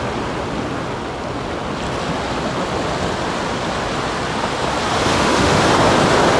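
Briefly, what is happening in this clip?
Small waves washing up onto a sand beach.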